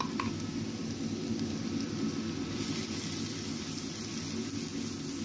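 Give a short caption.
Ground shallot, garlic and chili paste sizzling as it fries in oil in a pan, stirred with a spatula.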